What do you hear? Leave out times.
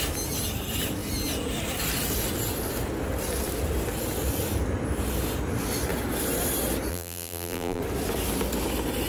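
A motor running with a whine that rises and falls in pitch, over a low rumble and gritty scraping and crunching.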